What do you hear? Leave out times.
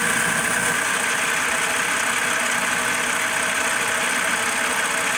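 CNC-converted manual lathe running a programmed turning pass, the spindle spinning and the tool cutting metal: a steady machine hum.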